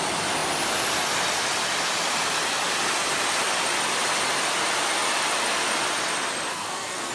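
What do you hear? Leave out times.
A jet suit's small turbine engines on the arms and back, running hard to hold a person in a hover. They make a steady, loud rushing noise with a high whine on top.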